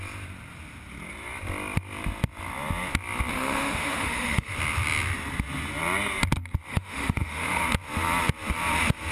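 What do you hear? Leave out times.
Motocross bike engine revving up and falling off again and again as it is ridden around the track, heard from a helmet-mounted camera, with wind noise on the microphone and frequent sharp knocks.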